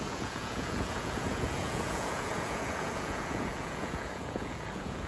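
Rough surf from a typhoon swell breaking and washing up a gravel beach, with wind buffeting the microphone in a low, gusty rumble.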